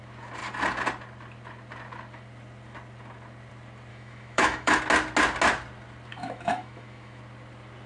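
A measuring cup knocked against the rim of a stainless steel pot, about six quick sharp taps in a row past the middle and one more a moment later, shaking minced shallots out onto the mushrooms. Early on there is a softer scrape of the cup over the pot, all over a steady low hum.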